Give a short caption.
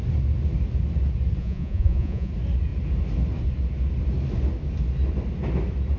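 Seoul Line 4 subway train heard from inside the car as it runs through a tunnel: a steady low rumble of wheels on rail with faint clicks. It is coasting through the AC/DC power changeover section, with the cabin lights out and no traction power.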